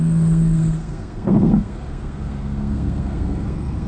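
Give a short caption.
Kenworth semi truck's diesel engine running loud through straight pipes under way.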